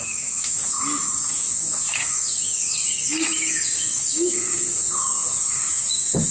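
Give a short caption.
Tropical forest ambience: a steady high-pitched insect drone of crickets or cicadas, with many short, quick bird chirps scattered throughout.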